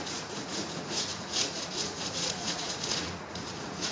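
A fingernail scratching rapidly and repeatedly at the plastic wrapping of a comic book, trying to pick it open; the scratching stops about three seconds in.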